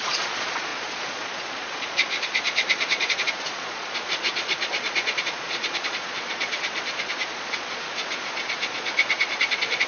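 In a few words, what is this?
knife shaving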